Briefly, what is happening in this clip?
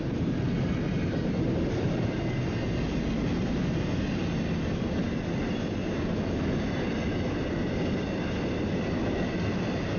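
Double-stack container cars of a CSX intermodal freight train rolling past at steady speed: a continuous loud rumble with the clatter of the wheels on the rails.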